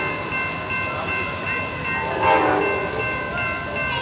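Horn of an approaching Amtrak passenger locomotive, one short blast about halfway through, over steady high-pitched tones.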